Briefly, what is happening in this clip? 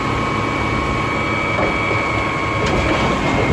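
Mack LEU front-loader garbage truck with a McNeilus Contender body running hard with a steady high whine, broken by a few short bangs and hisses.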